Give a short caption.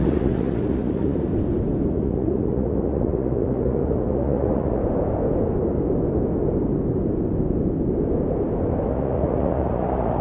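Steady low rushing noise with no tune or beat.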